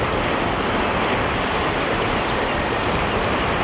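Steady rushing noise of wind and sea water picked up by a camera mounted on a sea kayak's deck as it moves over choppy water.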